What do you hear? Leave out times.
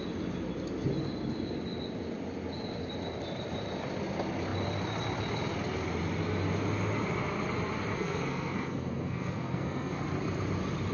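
Scania K360iB diesel bus pulling out and driving off, its engine running under load.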